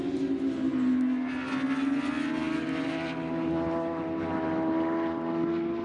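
Racing superbike engine at high revs. Its pitch dips slightly about a second in, then climbs slowly and steadily as the bike drives out of the corner.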